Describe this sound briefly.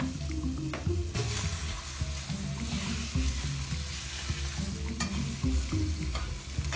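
Fish pieces sizzling as they fry with ginger in a hot steel wok.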